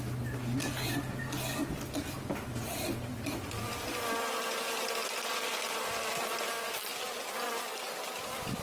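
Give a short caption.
A hand peeler scraping the skin off a large yellow zucchini.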